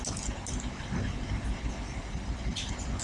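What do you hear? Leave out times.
Typing on a computer keyboard: irregular clusters of keystroke clicks with short gaps between words, over a steady low hum.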